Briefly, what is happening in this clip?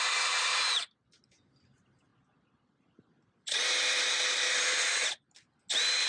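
Milwaukee cordless drill boring holes through the bottom of a plastic hard case: four short runs in two pairs, each a steady whine that starts and stops cleanly.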